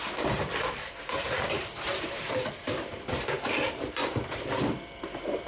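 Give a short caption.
Cardboard box being handled: rustling and scraping of cardboard with a string of irregular clicks and knocks.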